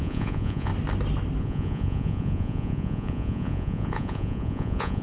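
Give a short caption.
Steady low hum with a few sharp plastic clicks.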